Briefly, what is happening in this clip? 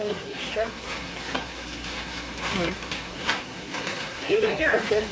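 Kitchen cooking sounds: utensils and a pan clinking at a gas stove over a steady low hum.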